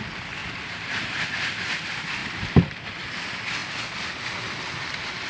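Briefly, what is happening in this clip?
Dry rustling and scrabbling of a dense mass of farmed crickets on cardboard egg trays.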